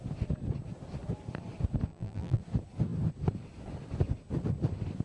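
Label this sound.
wind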